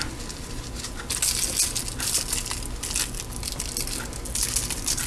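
Grated Parmesan being shaken from a plastic shaker canister, the cheese pattering onto parchment paper on a baking pan: a run of quick, irregular, scratchy ticks that starts about one and a half seconds in.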